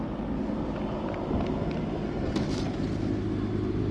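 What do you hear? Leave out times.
A series of loud bangs over a steady vehicle engine hum.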